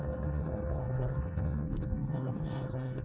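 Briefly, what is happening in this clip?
Martin Mars flying boat's four Wright R-3350 radial piston engines and propellers droning loudly as it flies low overhead.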